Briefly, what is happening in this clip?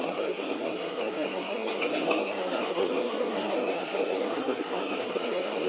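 Steady, loud outdoor noise picked up by a nest-camera microphone, even throughout, with no distinct calls or knocks.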